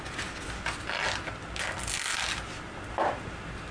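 Rustling of planner sticker sheets twice as a sticker is peeled off the backing, then a single sharp tap about three seconds in.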